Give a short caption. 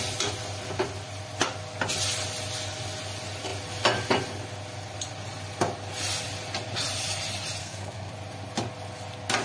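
Hot water poured into ghee-roasted semolina and sugar in a hot metal kadhai, hissing and sizzling loudly as it turns to steam.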